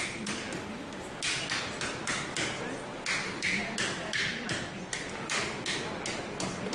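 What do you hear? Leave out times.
A long wooden paddle slapping soft clay pieces laid on a wooden board, beating them flat.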